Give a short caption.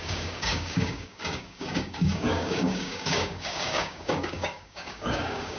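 Irregular scrapes and knocks of hand-digging in packed clay soil, with a man's heavy breathing from the exertion.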